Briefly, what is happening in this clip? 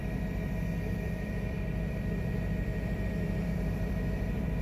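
Helicopter in steady forward flight: a constant engine and rotor drone, with a low rumble and several steady high whines over it.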